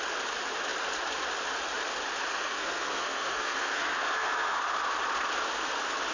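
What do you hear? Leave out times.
Steady rush of water flowing through a canal lock's gates and paddles, swelling louder a couple of times.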